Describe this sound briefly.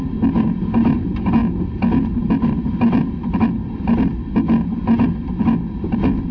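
LMS Black 5 two-cylinder steam locomotive running under steam.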